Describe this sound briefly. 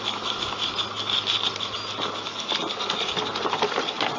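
Garden-scale model goods train running past close by: wheels clicking over the rail joints and the wagons rattling.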